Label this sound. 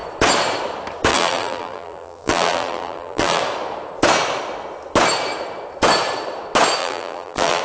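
gunshot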